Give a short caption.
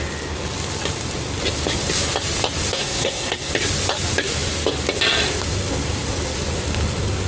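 Char kway teow noodles and duck egg sizzling in a charcoal-fired wok, with a long metal spatula scraping and clanking against the wok in quick runs of strikes.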